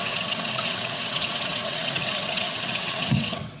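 Kitchen faucet running steadily into a stainless-steel sink. A little after three seconds in there is a single knock, and the flow dies away as the tap is shut off.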